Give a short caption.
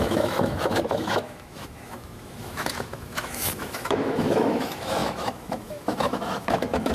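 Molded pulp packing being worked out of a Dremel 3D40 3D printer's enclosure: irregular rubbing and scraping with several knocks.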